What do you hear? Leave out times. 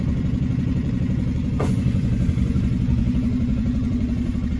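Sailboat's inboard diesel engine running steadily at idle, heard from inside the cabin.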